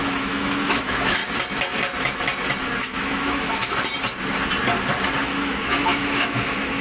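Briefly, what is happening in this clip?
Hydraulic rock breaker on a JCB tracked excavator hammering stone in rapid, continuous blows over the excavator's diesel engine running steadily.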